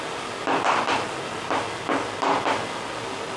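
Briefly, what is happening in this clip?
Chalk writing on a chalkboard: a dozen or so short, sharp taps and scratches at irregular spacing, some in quick pairs, as each letter is stroked on.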